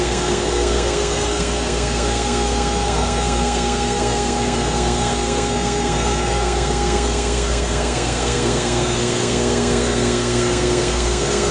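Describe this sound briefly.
Pool circulation pump running: a loud, steady motor whir with a few humming tones that fade in and out.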